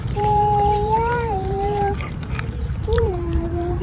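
German shepherd puppy whining in two long, drawn-out calls, the second dropping in pitch and then holding.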